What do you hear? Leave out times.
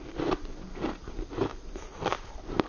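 Crushed ice crunching between teeth, close-miked.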